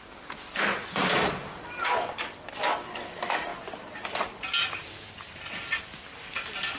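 A door shut hard about half a second in, heard as two loud knocks close together. It is followed by a string of short scraping strokes at an uneven pace, brooms sweeping a paved street.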